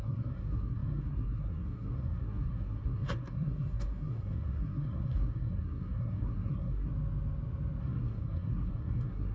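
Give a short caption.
Steady low rumble and hum of a locomotive heard from inside its cab.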